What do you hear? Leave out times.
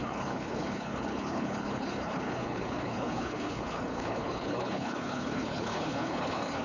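ATV engine running steadily in low gear as the quad climbs through snow, its pitch rising and falling a little with the throttle.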